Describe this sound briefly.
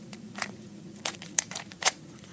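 A 3x3 Rubik's cube being turned rapidly by hand: a quick, irregular run of plastic clicks and clacks as its layers snap round.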